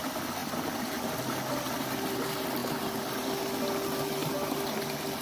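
A narrow jet of water pouring out of a grassy bank and splashing into a pool, a steady rushing gush.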